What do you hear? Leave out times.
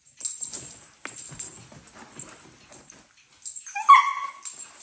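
Two dogs play-wrestling.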